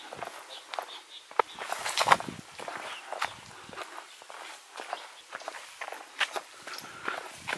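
A hiker's footsteps on a dry, stony dirt trail, going downhill: faint, uneven steps.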